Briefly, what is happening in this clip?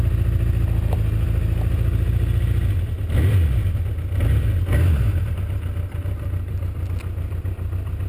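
Honda CB750's air-cooled inline-four idling steadily on the stationary bike.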